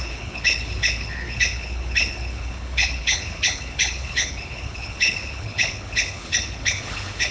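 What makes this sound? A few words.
animal call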